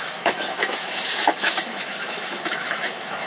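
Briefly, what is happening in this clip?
Stainless steel plates and a spoon clinking and rattling on a wooden table.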